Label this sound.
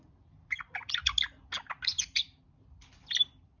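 budgie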